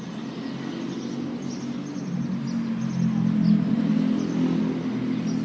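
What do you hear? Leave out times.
Outdoor ambience.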